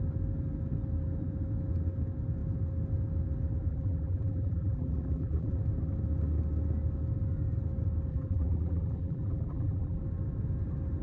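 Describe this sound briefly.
Airbus A321-200 at takeoff thrust during the takeoff roll, heard inside the cabin: a loud, steady jet-engine rumble with a constant hum tone running through it.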